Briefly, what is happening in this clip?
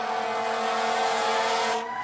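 Fire truck sirens wailing as several fire engines pull out in a line.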